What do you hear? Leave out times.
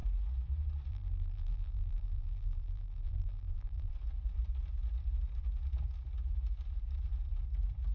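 Jeep engine and drivetrain running at low speed, a deep steady rumble heard from inside the cab while crawling a muddy trail.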